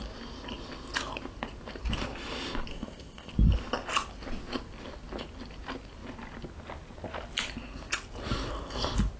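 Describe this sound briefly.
Close-miked mouth sounds of eating: chewing and biting food, with irregular sharp clicks and a few low thumps.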